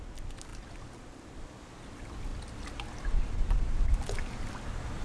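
Wind buffeting the microphone in uneven gusts, with a few light splashes of cut bait chunks hitting the water.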